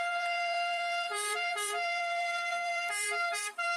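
Italian ambulance's siren sounding a repeating pattern: a long steady tone broken by two short lower notes, about every two seconds.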